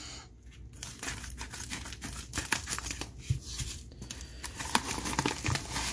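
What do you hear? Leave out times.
Plastic bubble mailer being torn open and handled by hand: irregular crinkling and tearing crackles of the plastic throughout.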